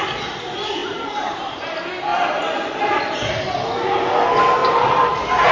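Gym sound of a basketball game: a basketball dribbling on a hardwood court under scattered shouts from players and spectators, echoing in a large hall. Near the end the crowd noise jumps up into cheering as a shot goes up.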